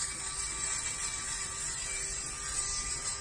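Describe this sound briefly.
Dafko handheld electric lint remover running, its small motor humming steadily as it shaves lint off sofa fabric.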